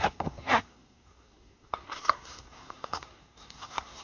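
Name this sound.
glue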